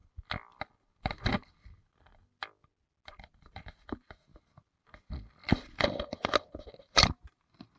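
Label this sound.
handling noise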